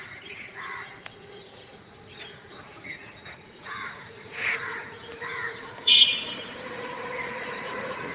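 Crows cawing several times over a steady hum of outdoor background noise, with one short, sharp high-pitched sound about five and a half seconds in.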